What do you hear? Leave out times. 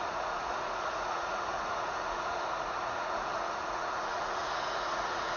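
Seekone electric heat gun with a plastic-welding tip running steadily, its fan blowing a constant hiss over a faint steady hum, heating an HDPE seam and filler rod before they turn molten.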